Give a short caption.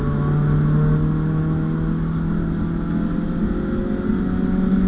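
BMW E36 318is four-cylinder engine heard from inside the cabin while lapping a race track.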